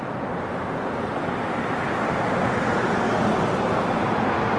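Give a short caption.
Double-stack container freight cars rolling over a steel girder bridge.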